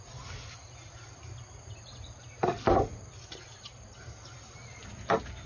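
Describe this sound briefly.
Chopping with a blade.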